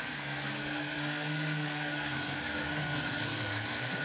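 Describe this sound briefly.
A sawmill band saw running and cutting through a walnut log on its carriage: a dense cutting noise with a steady high whine.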